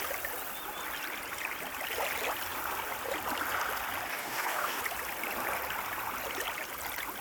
The lapping of the waves, White Sea, Russia - The lapping of the waves
The lapping of the waves.
Плеск морских волн.